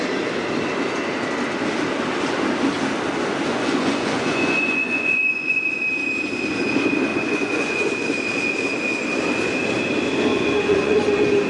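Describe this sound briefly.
Norfolk Southern freight cars rolling past: a steady rumble of wheels on rail, with several long, high-pitched wheel squeals that drift slowly in pitch.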